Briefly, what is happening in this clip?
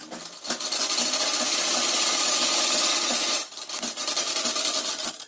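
Sewing machine stitching a seam through fabric.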